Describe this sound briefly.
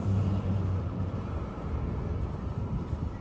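Oslo SL79 articulated tram passing at close range.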